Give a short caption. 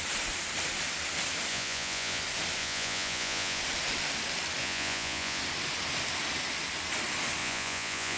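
Waterfall swollen with spring snowmelt runoff, pouring down a steep rock face.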